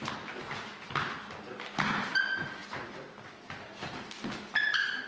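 Quick irregular slaps and thuds of hands and forearms striking and blocking in Wing Chun freehand sparring, mixed with footsteps on a wooden floor. Two short high squeaks come about two and four and a half seconds in.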